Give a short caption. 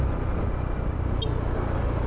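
Motorcycle riding on a road among traffic: steady engine and road noise.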